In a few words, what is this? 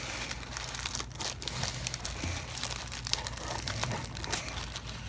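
tissue paper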